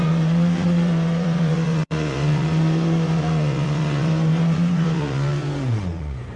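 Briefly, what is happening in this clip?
Honda Titan 150 single-cylinder four-stroke motorcycle engine driving a mini jet boat at speed.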